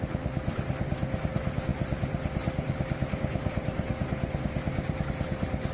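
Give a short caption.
Vintage belt-driven threshing machine running, powered by an old tractor.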